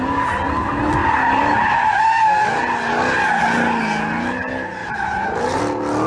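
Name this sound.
car tyres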